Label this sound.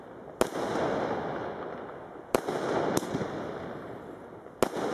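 fireworks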